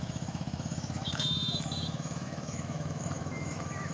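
An engine idling faintly with a steady low pulsing, and a short high-pitched tone about one and a half seconds in.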